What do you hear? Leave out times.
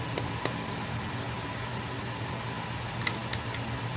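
Light, quick plastic clicks and taps as a small pink plastic toy hair dryer is handled and turned over in the fingers, coming in two irregular runs, over a faint steady hum.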